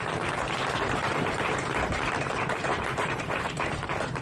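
Audience applauding, many hands clapping at once in a dense, even stream that eases slightly toward the end.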